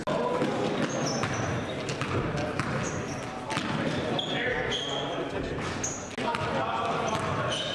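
Live basketball game sound in a large gym: a basketball bouncing on the hardwood floor, short high sneaker squeaks, and players' indistinct calls and voices echoing around the hall.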